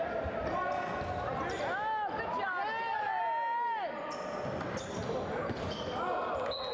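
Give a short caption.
Indoor volleyball being played in a gymnasium: sharp smacks of the ball being passed, set and hit, sneakers squeaking in short bursts on the hardwood floor, and players and spectators calling out, all echoing in the hall.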